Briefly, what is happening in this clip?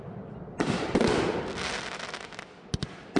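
A fireworks display going off in repeated volleys.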